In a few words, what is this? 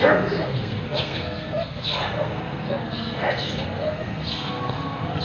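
birds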